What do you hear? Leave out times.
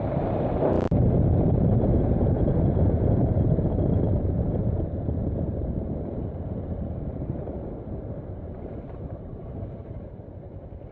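Onboard sound of a Kawasaki Versys motorcycle being ridden in traffic: engine and wind noise swelling and fading as the bike speeds up and slows.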